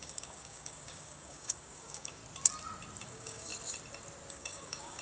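Crisp fried snack being bitten and chewed: scattered sharp crunches and crackles, the loudest about a second and a half and two and a half seconds in.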